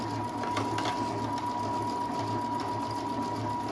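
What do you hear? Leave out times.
Brother Innov-is 200 computerised sewing machine running at an even speed as it sews out a stitch program, with a steady motor whine.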